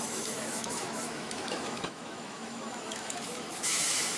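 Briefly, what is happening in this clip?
Aerosol spray paint can hissing in bursts as paint is sprayed onto a canvas.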